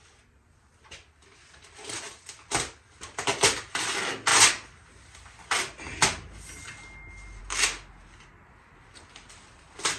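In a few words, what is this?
vinyl wrap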